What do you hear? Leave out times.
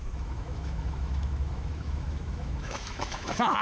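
Dog splashing as it swims in a river.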